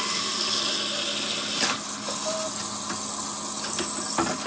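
Kitchen tap running into a plastic bowl, the water splashing over raw meat pieces being rinsed. There is a steady rush with a couple of light knocks, and the flow drops away at the very end.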